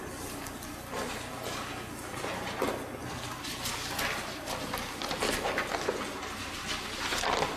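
Paper pages of a Bible being leafed through at a lectern: soft, irregular rustles and light taps, a little busier near the end, while the passage is looked up.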